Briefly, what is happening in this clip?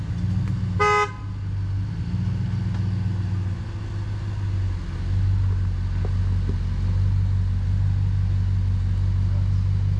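A lifted full-size pickup truck's engine running at a slow crawl as it creeps down a rutted dirt trail.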